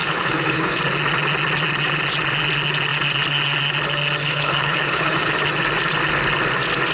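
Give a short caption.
Motorcycle engine running steadily at cruising speed under wind and road noise.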